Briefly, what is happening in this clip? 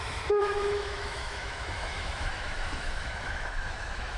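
A BR 50 2-10-0 steam locomotive passes with its coaches, its train rumbling steadily.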